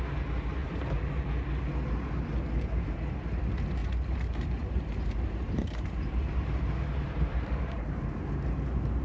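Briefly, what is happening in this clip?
Sportfishing boat's engine running, a steady low drone.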